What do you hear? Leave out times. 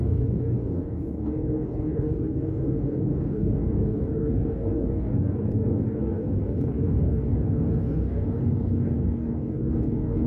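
Truck's diesel engine running steadily as the lorry drives along, heard from inside the cab with low road rumble.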